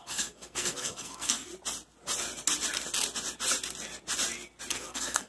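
A quick, irregular run of short scratchy rustles and taps from salt being shaken and handled to season a rack of raw pork ribs, with two brief pauses.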